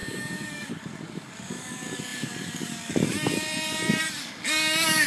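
Nitro RC buggy's small two-stroke glow engine revving up and down, high-pitched, with scattered knocks as the car bounces over the grass. The loudest, highest rev comes near the end.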